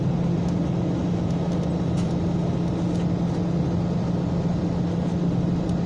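Steady airliner cabin noise inside a Gol Boeing 737: the constant drone of the jet engines and airflow, with a strong low hum.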